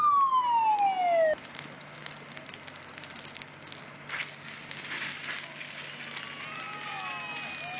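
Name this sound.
siren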